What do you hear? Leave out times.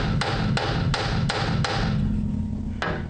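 Hammer striking a rusted rear hub on a Land Rover Defender 90 axle to drive it off.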